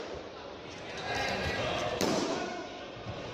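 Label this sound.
balloon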